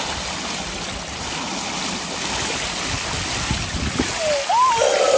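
Swimming-pool water splashing and sloshing around people wading and playing in it, with a louder splash at the start and wind on the microphone. Near the end a short high cry glides up and down over the splashing.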